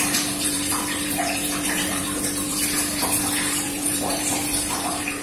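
A steady low hum under an even hiss like running water, with faint short chirps scattered through it.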